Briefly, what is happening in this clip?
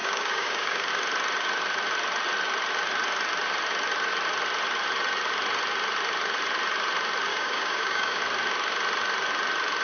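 8 mm film projector running.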